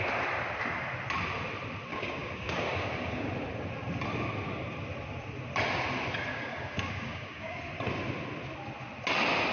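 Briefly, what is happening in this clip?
Badminton rally.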